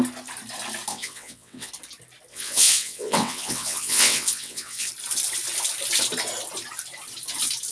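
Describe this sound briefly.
Soft rubbing of soapy hair.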